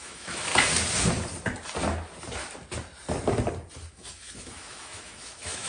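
Shoes and cardboard boxes being handled: irregular rustles and soft knocks as shoes are picked up and set down on the boxes, the loudest about half a second in.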